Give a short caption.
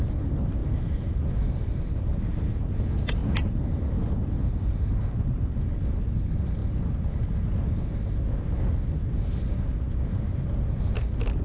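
Wind buffeting the microphone of a moving action camera: a loud, steady low rumble, broken by a dozen or so brief sharp clicks.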